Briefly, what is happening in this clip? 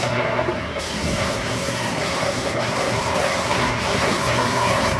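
Airless paint sprayer spraying pre-catalyzed lacquer: a steady hiss over a low running hum, with faint regular ticks.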